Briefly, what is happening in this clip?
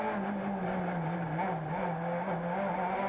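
Rally car engine heard from inside the cockpit, running hard under load, its pitch falling and rising again several times as the car slows for bends and accelerates out of them.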